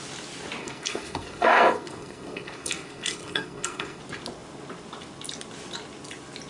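Metal chopsticks clicking and scraping against a bowl as spicy braised chicken is picked out and eaten, with small chewing sounds. A short, loud rushing noise just under one and a half seconds in.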